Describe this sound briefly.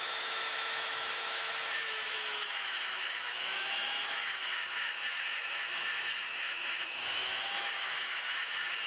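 Dremel rotary tool with a small grinding stone running at high speed, grinding down the heads of the old rivets on a tractor brake shoe to free the worn lining.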